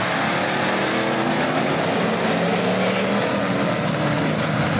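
A pack of stock cars running together on a dirt track, several engines at once, their overlapping engine tones shifting a little in pitch as they drive.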